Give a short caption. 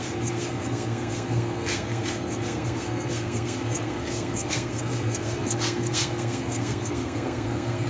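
Rubber air-blower bulb squeezed again and again, giving short, quick puffs of hissing air.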